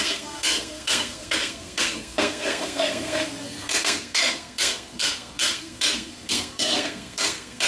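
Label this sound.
spatula stirring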